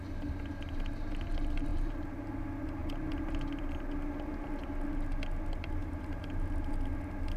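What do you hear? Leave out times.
A car driving, heard from inside the cabin: a steady low rumble of engine and road noise with a constant hum and scattered light ticks and rattles.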